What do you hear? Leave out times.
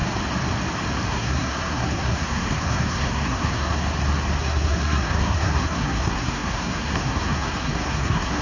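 Small waterfall: a shallow stream spilling over a low rock ledge into a pool, a steady rush of running water.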